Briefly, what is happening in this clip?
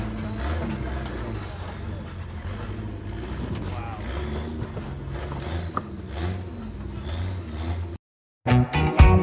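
Jeep Cherokee XJ engine working at low speed and changing pitch as the lifted Jeep crawls over rocks.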